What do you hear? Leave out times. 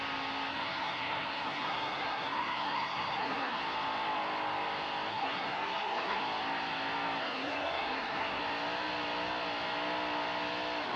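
Modified pickup pulling truck's engine running flat out while dragging a weight-transfer sled.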